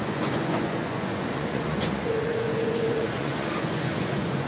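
Steady background noise with a low rumble. There is a sharp click about two seconds in, followed by a short held tone lasting about a second.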